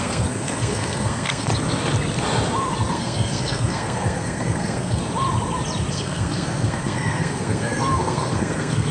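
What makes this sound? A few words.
bird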